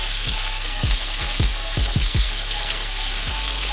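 Battered chicken breast pieces deep-frying in hot oil in a stainless steel pot: a steady sizzle with short low pops here and there.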